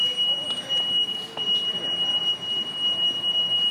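Metro faregate alarm sounding one continuous high-pitched tone, set off by a person climbing over the gate without tapping a fare card.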